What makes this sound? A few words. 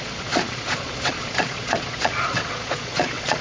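cleaver chopping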